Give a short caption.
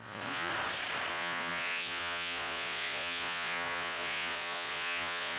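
Excel Dryer Xlerator hand dryer blowing a loud, steady rush of air, triggered by hands under its sensor.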